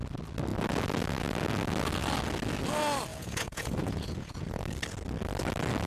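Heavy wind buffeting and rumbling on the onboard camera microphone of a Slingshot reverse-bungee ride capsule in flight, with a short high-pitched yell about three seconds in.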